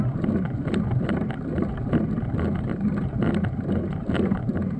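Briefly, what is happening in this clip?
Ride noise of a mountain bike heard from a handlebar-mounted camera: a steady rumble of tyres rolling on a damp, rough road and air over the microphone, with constant small rattles and knocks as the bike goes over bumps.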